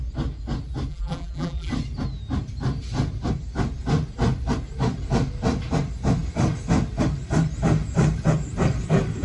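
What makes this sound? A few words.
steam locomotive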